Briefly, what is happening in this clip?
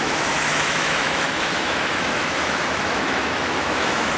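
City tram running on street rails and passing close by, wheels rumbling and clacking over the track.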